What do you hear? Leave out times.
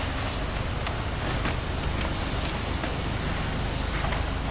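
Steady low rumble of a motor vehicle running, growing a little louder, with an on-and-off hum and a few sharp knocks.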